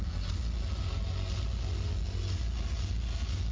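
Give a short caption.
Industrial hardcore played loud over a club sound system and heard from within the crowd: heavy, distorted bass that runs without a break, with a dense, noisy layer above it.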